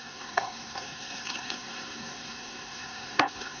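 Ground beef and onion sizzling as they brown in a frying pan, a steady hiss, with a few light clicks of a utensil, the sharpest about three and a half seconds in.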